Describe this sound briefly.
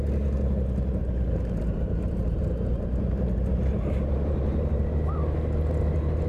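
Motorcycle engine running at low, steady revs while riding over a cobblestone road.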